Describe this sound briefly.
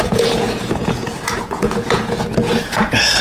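A cardboard pen box being handled and opened by hand: scattered light taps, clicks and scrapes of paperboard.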